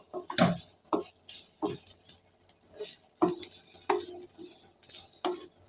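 Wooden spatula stirring and scraping a thick tomato-onion masala around a black kadai: faint, irregular taps and scrapes against the pan.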